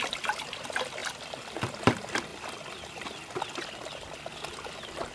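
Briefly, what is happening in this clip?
Muddy water pouring from a plastic jug into a plastic bucket partly filled with water, a steady trickle.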